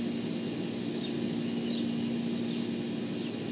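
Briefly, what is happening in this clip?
Outdoor ambience: a steady low hum.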